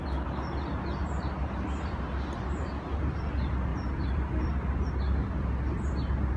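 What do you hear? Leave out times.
Outdoor ambience of small birds chirping, many short high chirps scattered all through over a steady low background rumble.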